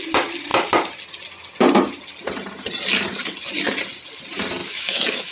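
Sliced onions dropped into a kadai of hot oil and spice masala, with a few sharp knocks of plate and spatula against the pan in the first two seconds. After that comes a pulsing sizzle and scrape as the onions are stirred with the spatula.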